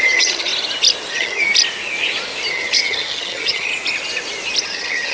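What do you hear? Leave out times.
Small songbirds calling: a busy, continuous twittering of short high chirps and sharp tick-like notes, many overlapping.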